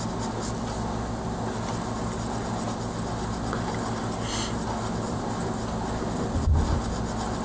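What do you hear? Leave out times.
Colored pencil shading on paper: faint, continuous scratchy strokes over a steady low electrical hum.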